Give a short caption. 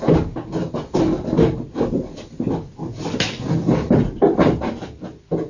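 A car's front bumper being handled and fitted to the car.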